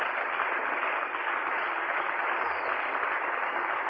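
Audience applauding steadily, a continuous even clatter of many hands.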